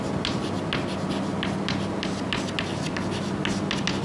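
Chalk writing on a blackboard: a string of quick, irregular taps and short scratches as letters are written, over a faint steady hum.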